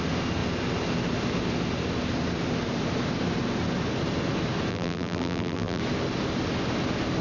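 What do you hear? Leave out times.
Samp BM 630 D double twist bunching machine running at production speed: a steady, even rushing noise with faint steady tones in it.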